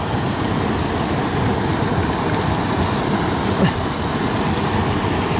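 Steady rushing of a mountain headwater stream, with a brief faint knock about three and a half seconds in.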